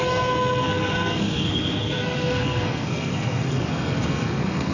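A motorcycle's single-cylinder engine running as a new TVS Apache RTR 160 2V is ridden off, under a long steady horn-like tone that stops about three seconds in.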